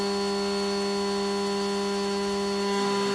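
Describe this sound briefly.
CNC router spindle milling an aluminium plate with a small end mill: a steady pitched whine over the hiss and chatter of the cut.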